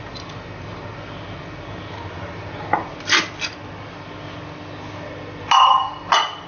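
A glass baking bowl clinks sharply against a ceramic plate a couple of times about halfway through, then clatters louder with a brief ring near the end as the bowl is turned over to release a microwave-baked sponge cake onto the plate.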